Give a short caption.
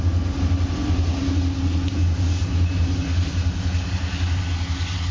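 EMD diesel locomotives at the rear of a freight train passing close by, their engines giving a deep, steady drone that slowly fades as the train moves away.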